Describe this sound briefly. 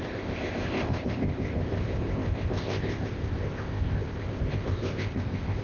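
CSX freight train's open-top hopper cars passing at speed: a steady low rumble of steel wheels on the rails, with scattered clicks.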